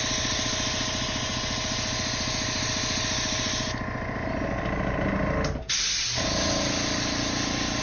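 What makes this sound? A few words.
airbrush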